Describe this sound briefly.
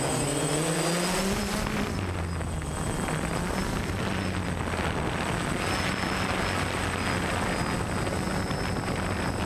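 DJI Phantom quadcopter's motors and propellers buzzing, picked up close by the GoPro on the drone's own frame.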